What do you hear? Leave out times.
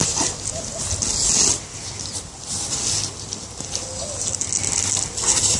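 Rustling and tearing of weeds being pulled from a lawn while a Great Dane scrambles about on the grass.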